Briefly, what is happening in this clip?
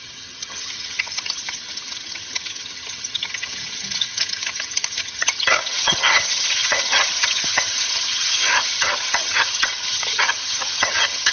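Chopped garlic, shallots and ginger sizzling in hot oil in a non-stick wok.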